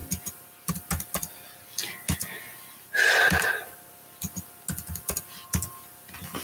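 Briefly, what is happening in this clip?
Typing on a computer keyboard: scattered, irregular key clicks.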